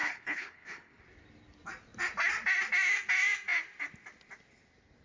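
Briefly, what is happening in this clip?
Mallard-style duck calls blown hard in repeated runs of loud quacks and fast chuckling notes, sometimes overlapping, the hunters' calling to bring passing ducks in to the decoys.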